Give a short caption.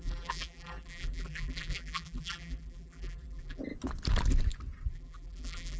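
Close handling noise as a small fish is unhooked by hand: scattered clicks, crunches and rustles.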